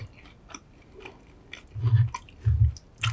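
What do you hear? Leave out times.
Close-miked chewing of fried chicken nuggets and other fast food: many small wet mouth clicks and light crunches, with a few clusters of low thuds.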